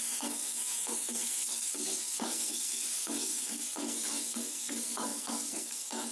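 Onions, tomato and ginger-garlic paste sizzling in hot oil in a stainless steel kadai while a steel ladle stirs and scrapes the pan, about two or three strokes a second over a steady frying hiss.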